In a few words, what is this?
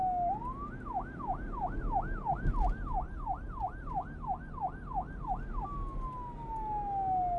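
siren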